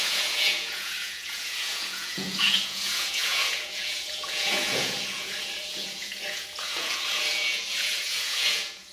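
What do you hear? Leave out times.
Handheld shower head spraying water over a baby monkey and into a water-filled metal basin, a steady hiss of running and splashing water.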